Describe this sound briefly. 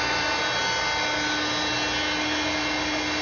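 Electric air pump running steadily as it inflates a double air bed.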